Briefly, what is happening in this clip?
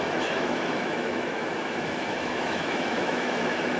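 PKP Intercity passenger coaches rolling past on the track: a steady rumble and rush of wheels on rail, with a thin high wheel squeal over it.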